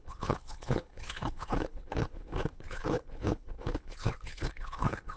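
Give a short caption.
Thin ice being bitten off a cube-patterned ice sheet and chewed: a dense, irregular run of sharp cracks and crunches.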